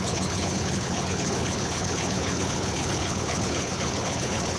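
Isuzu 10PD1 V10 diesel engine of a dump truck running steadily with the PTO engaged, driving the hydraulic hoist to raise the dump body.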